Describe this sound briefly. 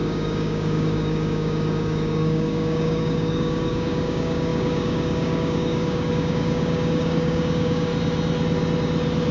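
Front-load garbage truck's diesel engine running at a steady raised speed, heard from inside the cab.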